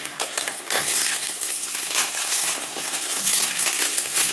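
Clear plastic film being peeled and crinkled off a product box, a continuous crackling.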